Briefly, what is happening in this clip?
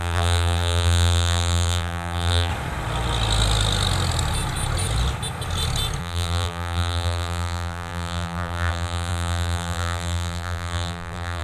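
Heavy diesel truck engine running under hard throttle with a deep, steady rumble as the loaded truck struggles to move on the slippery road.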